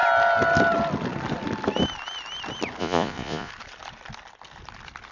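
Outdoor rally crowd cheering and clapping, several voices holding long whoops at once, the cheering fading away over about four seconds. A brief warbling high whistle rings out about two seconds in.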